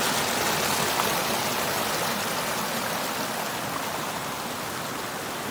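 Steady rushing of a waterfall's white water pouring over rocks at the lip of the fall, heard close to the falling water.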